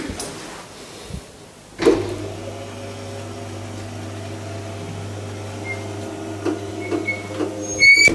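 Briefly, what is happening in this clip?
Motala Hissar elevator running.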